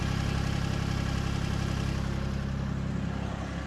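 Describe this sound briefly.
Vermeer mini skid steer engine running steadily under load, with some clatter.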